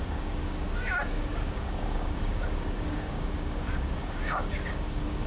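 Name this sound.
bird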